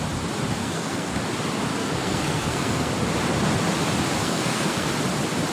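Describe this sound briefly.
Ocean surf breaking and washing against the rocks below, a steady rushing wash of waves.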